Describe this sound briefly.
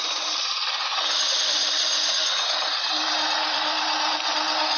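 Cordless drill/driver running steadily, spinning a thin steel rod clamped in its chuck, with a metallic rattle from the rod.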